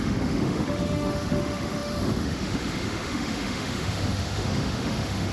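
Four KAI KT-1B Woongbi turboprop trainers flying overhead in formation, their Pratt & Whitney PT6A engines and propellers making a steady, rough drone.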